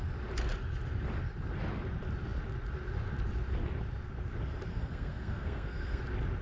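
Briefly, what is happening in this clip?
Wind noise on the microphone of a bicycle-mounted camera at about 30 km/h: a steady low rumble with a steady hum above it and a few brief knocks.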